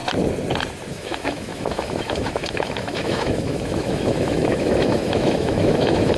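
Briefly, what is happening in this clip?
Mountain bike ridden fast over dirt singletrack, heard from a camera mounted on the bike or rider: tyre noise on dirt with scattered knocks and rattles from the bike over roots and bumps.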